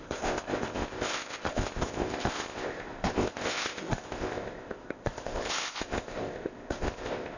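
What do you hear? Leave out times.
Fireworks and firecrackers going off.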